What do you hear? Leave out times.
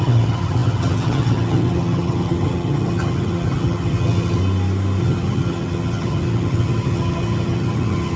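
Dingo compact utility loader's engine running steadily, a loud low drone that swells and eases slightly as the machine works, with no sudden knocks.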